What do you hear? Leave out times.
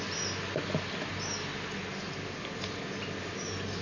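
A small bird chirping.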